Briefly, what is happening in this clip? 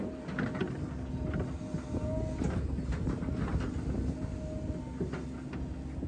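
Hydraulic excavator running under load: a steady engine rumble with a hydraulic whine that comes and goes, and scattered knocks and clanks from the machine and its bucket working wet mud.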